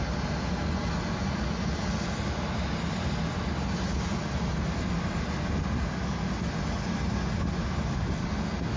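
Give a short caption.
Steady low roar of the gas burners and blowers of a glassblowing studio, with a hand-held gas torch playing its flame on a black glass cane.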